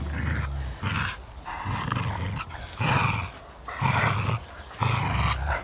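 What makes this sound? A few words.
dog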